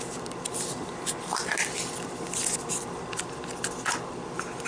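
A plastic Play-Doh tub being handled and opened: scattered small clicks and scrapes of plastic, with louder knocks about one and a half and four seconds in.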